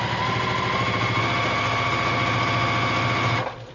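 Sewing machine stitching a seam at a steady speed, its motor whine and needle running evenly, then stopping about three and a half seconds in.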